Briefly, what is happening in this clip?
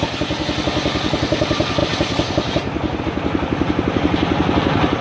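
Engine-driven homemade circular saw running steadily.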